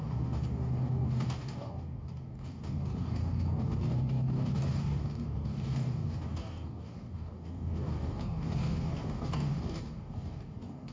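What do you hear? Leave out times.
Cabin noise inside a moving bus: engine and road rumble that swells and fades as the bus speeds up and slows, with rattles and clicks from the body and faint voices in the background.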